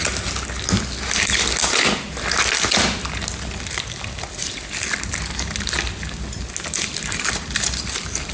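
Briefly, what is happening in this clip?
Clear slime full of glitter, sequins and foam beads being squeezed and kneaded by hand: an irregular string of sharp wet pops, clicks and crackles.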